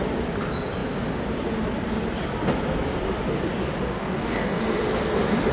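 Steady rumbling ambience of an indoor ice rink, with a few faint clicks.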